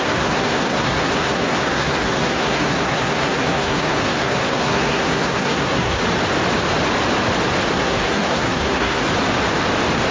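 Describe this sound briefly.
Steady, even rush of airflow over a camera mounted outside under a Cessna 205's wing, flying at about 150 mph.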